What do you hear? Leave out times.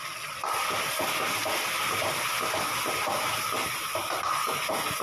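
Long metal ladle stirring thick masala in a metal kadhai, scraping and knocking against the pan over and over, over a steady sizzle of frying.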